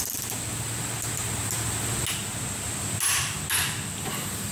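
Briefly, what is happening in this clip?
Ratchet of a long torque wrench clicking in short quick runs, with a few sharper single clicks, as the cylinder head bolts of a Cummins 8.3 L diesel are pulled down in the first stage of the stepped torque sequence.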